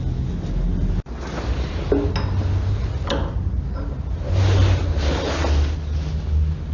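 Handling noise of an old grease gun being set into the jaws of a bench vise: a few sharp metal clicks and clinks, then a stretch of rubbing and scraping as the vise handle is turned to clamp it.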